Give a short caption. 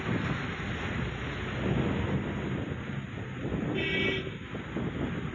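Steady rumble of a moving vehicle, road and wind noise on a wet road.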